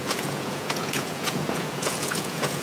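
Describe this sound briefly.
Close-miked eating: chewing with irregular sharp, wet clicks and smacks, a dozen or so spread unevenly, over a faint steady low hum.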